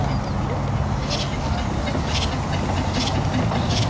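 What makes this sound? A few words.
locomotive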